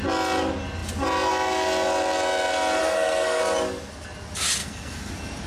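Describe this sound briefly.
A grade-crossing bell rings steadily while the diesel locomotive's air horn sounds the crossing signal.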